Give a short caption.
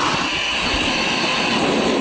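ION electric ice auger drilling into lake ice.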